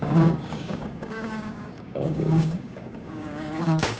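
A housefly buzzing, its drone wavering in pitch and swelling and fading as it flies about. A sudden loud hit comes at the very end.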